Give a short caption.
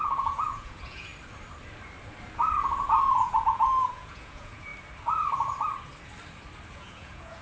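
Zebra dove (perkutut) cooing.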